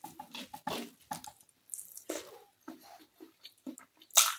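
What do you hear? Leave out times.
A person chewing mouthfuls of mutton and rice close to the microphone: faint, irregular chewing clicks and mouth sounds.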